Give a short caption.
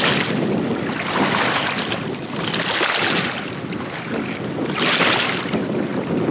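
River waves splashing and wind blowing.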